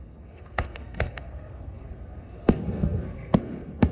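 Aerial firework shells bursting overhead: about six sharp bangs at uneven intervals, the louder ones in the second half.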